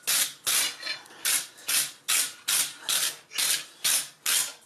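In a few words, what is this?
hammer on anvil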